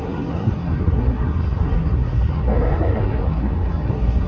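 Train horn sounding in the distance, a blast tailing off at the start and another short blast under a second long about three seconds later, over a steady low rumble.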